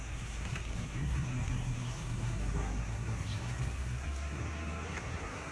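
Low engine rumble, like a motor vehicle passing close by, swelling about half a second in and easing off near the end, with a few small clicks over it.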